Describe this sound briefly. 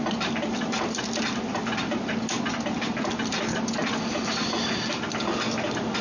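Light metallic clicks and rustles as a coiled steel clock mainspring and its brass great wheel are picked up and handled.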